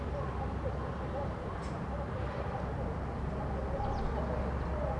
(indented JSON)
{
  "date": "2011-07-21 03:50:00",
  "description": "Pajaros, moto y avion publicitario, Tucuman, Argentina, WLD",
  "latitude": "-26.83",
  "longitude": "-65.24",
  "altitude": "442",
  "timezone": "America/Argentina/Tucuman"
}